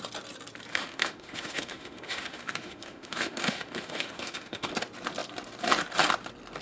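Aluminium foil crinkling and rustling in irregular crackles as a foil packet of oven-roasted beets is pulled open with metal tongs and fingers.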